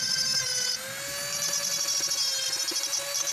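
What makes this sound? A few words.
rotary tool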